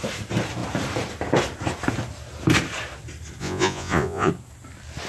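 Scattered light clicks, knocks and rustling from a person crouching beside the car while handling the phone, with a sharper knock about two and a half seconds in and another about four and a half seconds in.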